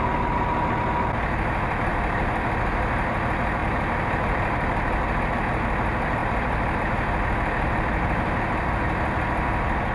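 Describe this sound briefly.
Fire ladder truck's diesel engine idling steadily.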